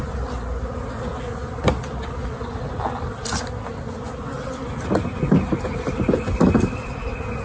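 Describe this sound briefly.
Honeybees buzzing steadily around an open hive, with sharp wooden knocks and scrapes as frames are set down into the hive box.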